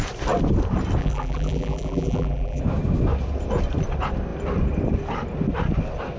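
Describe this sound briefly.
Body-mounted action camera on a running golden retriever: irregular thuds and knocks from the dog's strides jolting the harness mount.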